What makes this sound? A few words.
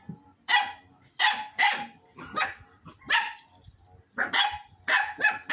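dog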